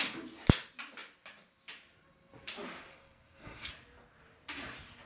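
Plastic toy lightsabers clacking and swishing in a play sword fight, a sharp plastic crack about half a second in, then more irregular knocks and scuffles every second or so.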